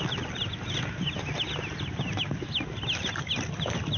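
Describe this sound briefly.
A brood of ducklings peeping without pause, many short peeps falling in pitch and overlapping into a steady chorus.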